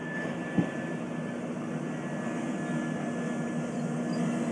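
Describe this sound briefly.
InterCity passenger coaches rolling past at speed: a steady rumble of wheels on rail.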